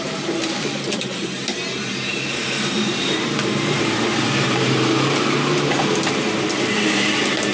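An engine running steadily and growing louder around the middle, with scattered light clicks.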